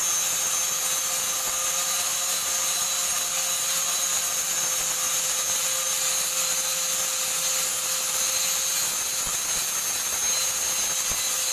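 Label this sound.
angle grinder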